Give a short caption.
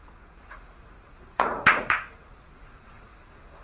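Hard ivory-like billiard balls clicking: the cue striking the cue ball.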